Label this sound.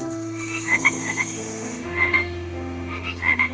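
frog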